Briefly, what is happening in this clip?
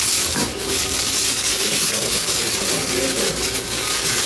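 Aluminium foil crinkling and being pressed down to cover a baking dish.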